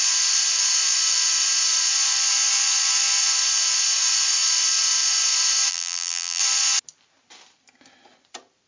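Metal lathe turning a D2 tool steel bar with a carbide insert: a steady high whine made of many even tones. It stops suddenly about seven seconds in, followed by a few light clicks.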